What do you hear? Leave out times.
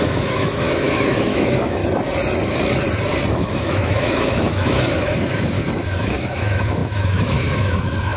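Honda XR250 Tornado's single-cylinder four-stroke engine running steadily as the dirt bike rides along a gravel trail.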